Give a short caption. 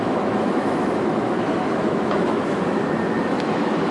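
Steady cabin noise of an Airbus A380 in flight: a constant rush of air with engine drone.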